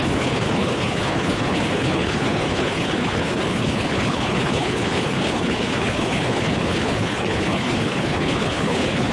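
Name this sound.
waterfall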